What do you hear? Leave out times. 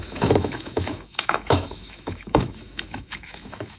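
Snap-off utility knife blade scraping and chipping the crust off a lump of mokko clay, in irregular strokes with flakes crackling and dropping.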